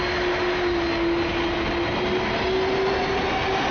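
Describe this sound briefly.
Boeing 767 freighter's twin turbofan engines at taxi thrust close by: a steady engine drone with a wavering hum and a high whine.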